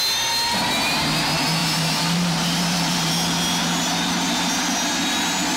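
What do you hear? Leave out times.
Motorcycle engine pulling under acceleration.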